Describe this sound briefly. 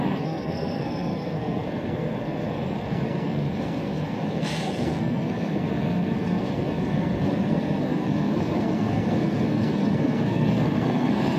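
A train of double-deck car-carrier wagons rolls slowly along a platform with a steady rumble of wheels on rail.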